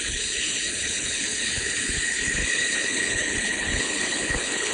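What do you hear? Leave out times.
Steady hiss from a laser pipe-welding machine as its head welds the seam of a rolled sheet-steel pipe, with a faint steady high tone.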